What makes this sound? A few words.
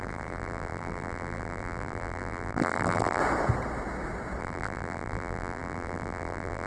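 pellet gun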